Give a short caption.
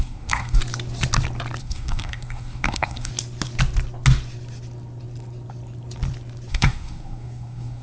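Glossy translucent slime squeezed and folded by hand, giving wet crackling clicks and squelches.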